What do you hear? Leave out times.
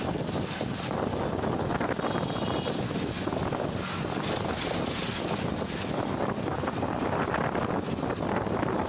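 Auto-rickshaw engine running as it pulls away and drives along, with road and wind noise.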